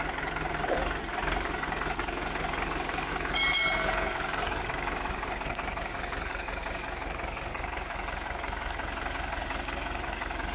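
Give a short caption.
Powertrac Euro 55 tractor's diesel engine running steadily at low speed. A few sharp clunks cut through it.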